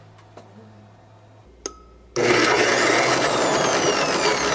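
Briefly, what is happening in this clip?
Merax FE-50 magnetic-base drill's motor running under load as it drives an M16 tap into a metal plate, cutting a thread on its automatic tapping function.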